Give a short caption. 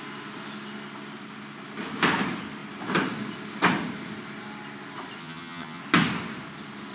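A Hitachi hydraulic excavator's bucket repeatedly striking and denting a steel shipping container.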